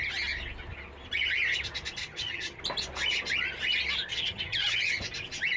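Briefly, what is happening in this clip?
A flock of zebra finches calling with many short, overlapping chirps, one after another, with no pause.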